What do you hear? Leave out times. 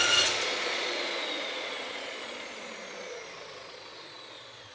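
Makita LC1230 cold cut metal chop saw.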